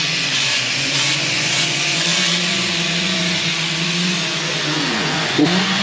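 Small two-stroke chainsaw engine running at high revs with a steady buzz, easing off briefly about halfway through and then picking up again.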